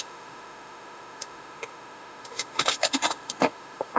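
Hands handling a shrink-wrapped cardboard trading-card box: scattered light clicks and crackles, a few at first and then a quick cluster about two and a half seconds in.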